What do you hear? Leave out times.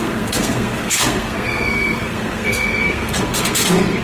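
Production-line machinery for motor rotors, a heating oven with a chain conveyor, running steadily with a low hum.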